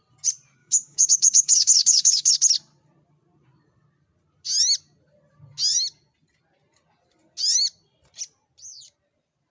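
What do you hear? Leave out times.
Caged sunbird (sogok ontong) singing hard.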